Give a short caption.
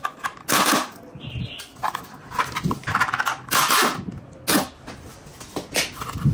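A corroded cordless-tool battery pack's plastic case is pried apart by hand, giving a run of sharp plastic cracks and snaps at uneven intervals.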